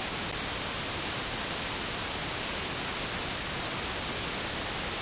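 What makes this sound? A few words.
static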